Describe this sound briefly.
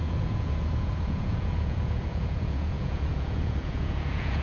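A Suzuki Grasstracker Big Boy's single-cylinder four-stroke engine running steadily at cruising speed, with road noise, heard from a camera mounted on the moving motorcycle.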